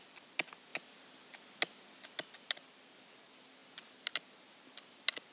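Stylus tip tapping on an iPad's glass screen while handwriting: about a dozen faint, sharp clicks at irregular intervals, with a pause of about a second in the middle.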